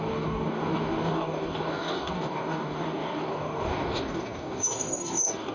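Bicycle ride on a paved road: steady rolling and wind noise with a low hum, and a brief high-pitched squeal about five seconds in.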